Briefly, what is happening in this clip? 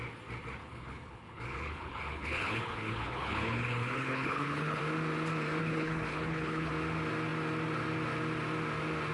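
Belarus 510 tractor's diesel engine revving up and held at high revs under heavy load, straining to tow a stuck, stone-loaded dumper truck while its rear wheels spin in the dirt.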